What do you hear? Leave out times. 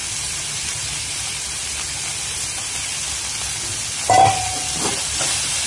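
Chopped onion, chilli, curry leaves and soaked chana dal sizzling in hot oil in a kadai, a steady frying hiss.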